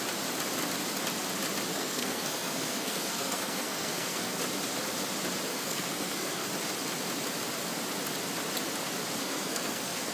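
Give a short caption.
Heavy rain pouring steadily during a thunderstorm, an even, unbroken hiss.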